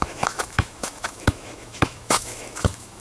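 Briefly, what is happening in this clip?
A football being juggled and kicked on the foot during freestyle tricks.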